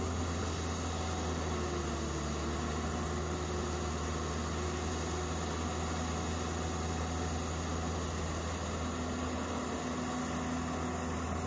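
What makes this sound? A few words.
excavator engine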